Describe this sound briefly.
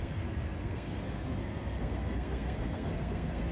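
Florida East Coast Railway freight train of loaded hopper and tank cars rolling past: a steady, loud rumble of steel wheels on rail with clickety-clack over the rail joints.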